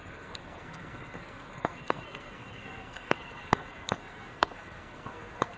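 A steady outdoor background hiss with about seven sharp, irregular clicks or taps, most of them in the second half.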